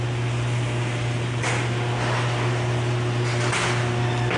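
Two sectional garage doors rising on LiftMaster electric openers: a steady motor hum, with three sharp clacks from the panels and rollers in the tracks.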